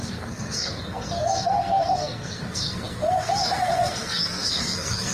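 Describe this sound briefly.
Small birds chirping again and again.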